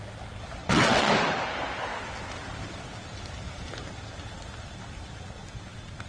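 A single shotgun shot about a second in, its report echoing and fading away over about a second.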